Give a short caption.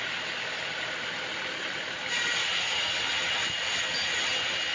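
Sawmill band saw running steadily and cutting through a mahogany log.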